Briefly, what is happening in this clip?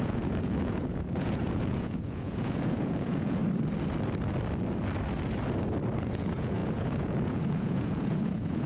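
Skydiving freefall wind rushing over the camera microphone, a loud steady roar of air buffeting the mic.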